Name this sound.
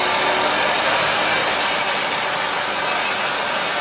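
miter saw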